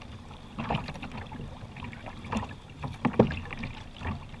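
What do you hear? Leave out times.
Water splashing and lapping against a kayak's hull as it is paddled, with irregular splashes from the paddle strokes.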